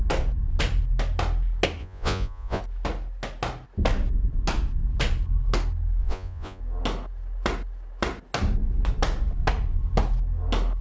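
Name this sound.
impacts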